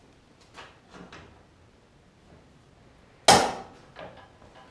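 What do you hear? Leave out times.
Steel flat bar being worked through a hand-cranked ring roller: a few light knocks.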